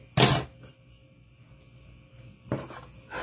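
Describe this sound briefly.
Craft tools and a metal baking pan being handled on a cutting mat.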